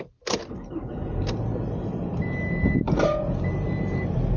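Inside a pickup truck: two sharp clicks near the start, then the truck running steadily, with a short high warning chime beeping about once a second.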